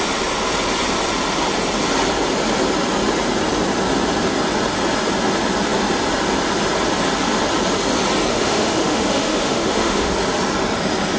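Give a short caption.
Gas blowlamp flame burning steadily against a wet copper pipe joint, a steady rushing hiss. The heat is being put where the water seeps in, to steam it out so the joint will take solder.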